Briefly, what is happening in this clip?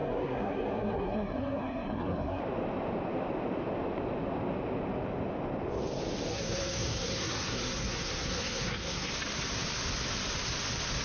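Steady, loud rush of water from a cascading mountain creek.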